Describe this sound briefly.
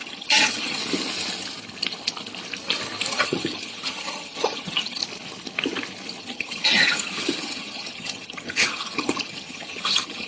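Metal spoon stirring thick chicken curry in a metal pan: irregular scrapes and clinks against the pan over a steady sizzling bubble.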